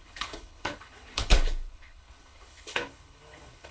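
A glass porch door opening and closing with knocks and footsteps. The loudest thing is a single deep thump about one and a half seconds in, with a sharper knock near three seconds.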